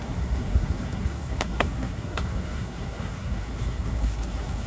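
Wood campfire crackling: scattered sharp pops and ticks, the loudest about one and a half seconds in, over a low steady rumble.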